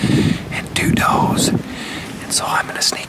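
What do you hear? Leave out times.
A man speaking in a whisper, hushed words with sharp hissing 's' sounds, starting abruptly just after a silence.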